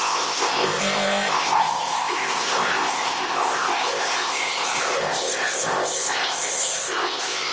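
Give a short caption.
Several 1/5-scale RC off-road cars' small two-stroke petrol engines racing around the track together. Their overlapping buzzing whines keep rising and falling as the drivers throttle up and back off.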